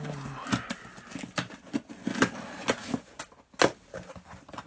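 A mail package being handled and opened by hand: scattered knocks and taps with light rustling, and one louder knock a little before four seconds in.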